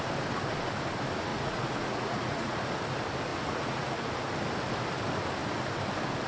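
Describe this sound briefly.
A waterfall cascading over rocks: a steady, even rush of falling and splashing water that does not change.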